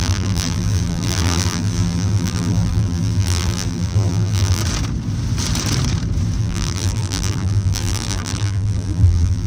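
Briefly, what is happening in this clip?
Car driving on a wet road in heavy rain: a steady low rumble with an even hiss of rain and wet tyres.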